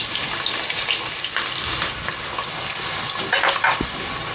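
Sliced onions sizzling and crackling in hot oil in a steel pot, just tipped into the heated oil to start frying. A few sharper clicks stand out a little before the end.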